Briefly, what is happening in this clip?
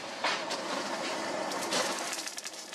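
Charcoal forge fire under a strong draught, a steady rushing with crackling and popping coals. The rush swells a few times.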